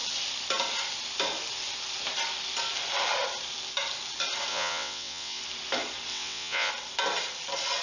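Diced ham frying and sizzling in a cast iron skillet while a spatula stirs and scrapes it around the pan, in irregular strokes about every second or so.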